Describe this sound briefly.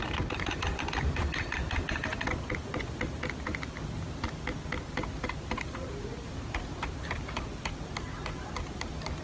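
Fingers tapping lightly on small metal tin-can toys: two quick runs of clicking taps, with scattered single taps between and after them.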